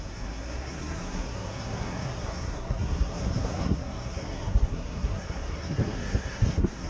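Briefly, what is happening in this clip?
Wind buffeting a helmet-mounted camera's microphone, growing louder as the bicycle picks up speed from a standstill, over passing road traffic.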